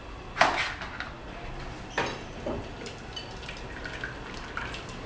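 Water splashing and dripping back into the cooking robot's steel bowl as the plastic steamer basket of cooked rice is lifted out. There is a sharper splash or knock about half a second in and another about two seconds in, with fainter drips and ticks after.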